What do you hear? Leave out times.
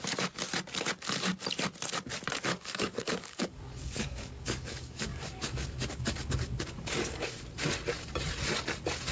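Slime being squished, pressed and kneaded by hand: a string of sticky clicks, pops and crackles.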